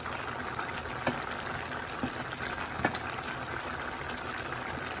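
Shrimp and butternut squash curry simmering uncovered in a frying pan: a steady bubbling hiss with a few scattered small pops.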